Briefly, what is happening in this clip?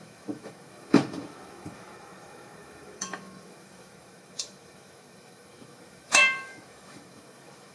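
Kitchen prep clatter: scattered taps and knocks of utensils against metal trays and bowls.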